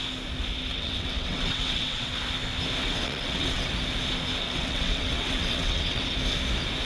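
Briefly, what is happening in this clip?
Jet ski engine running at speed, with water and wind rushing past.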